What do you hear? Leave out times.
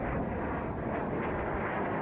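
Four-engine jet air tanker, a BAe 146-type conversion, flying low past with its jet engines running in a steady whine.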